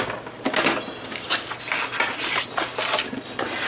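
Sheets of cardstock being handled and slid across a stone countertop: a series of short, irregular paper rustles, scrapes and light taps.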